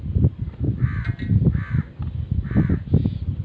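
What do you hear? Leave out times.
A bird calls again and again in short calls, about five of them, over loud, irregular low rumbling.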